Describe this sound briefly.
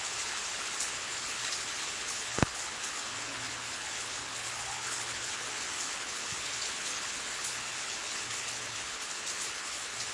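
Heavy rain falling steadily.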